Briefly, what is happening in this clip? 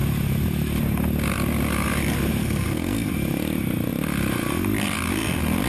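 Race quad's engine heard onboard at race pace, revving up and down continuously as the rider accelerates, shifts and backs off.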